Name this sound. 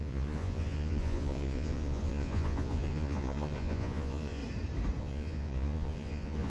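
freight train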